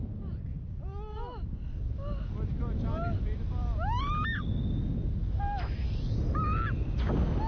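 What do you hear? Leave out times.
Strong wind rushing over the microphone as a tandem paraglider swings through acrobatic 'roller coaster' manoeuvres, with a woman screaming and shrieking in many short cries throughout.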